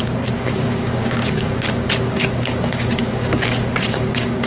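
Tarot cards being shuffled by hand, one packet passed into the other: a run of soft, irregular card clicks and flicks, a few sharper ones standing out.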